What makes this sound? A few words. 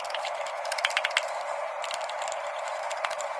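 screwdriver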